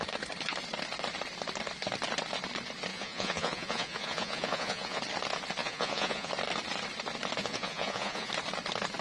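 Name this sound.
rain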